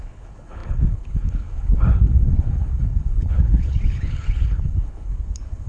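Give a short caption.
Low, uneven rumble of wind on the microphone while a fish is fought on a spinning rod.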